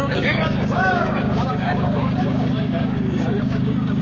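A vehicle engine idling close by, a steady low hum, with people talking faintly in the background.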